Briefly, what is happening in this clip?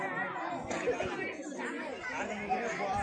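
Crowd chatter: many adults and children talking at once, the voices overlapping.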